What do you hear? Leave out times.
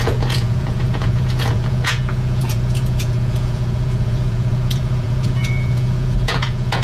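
An engine idling steadily, the loudest sound, with short clicks and metal taps from a ratchet wrench tightening bolts on the trailer's underside.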